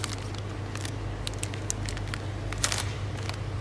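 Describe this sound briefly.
Plastic candy packets crinkling as a hand handles them on a shop shelf: a few short sharp rustles.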